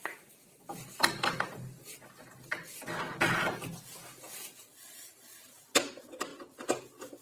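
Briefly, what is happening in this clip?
Plywood star knobs handled by hand: wood rubbing and sliding on wood, with irregular knocks and clicks as the knobs are turned, slid and set down.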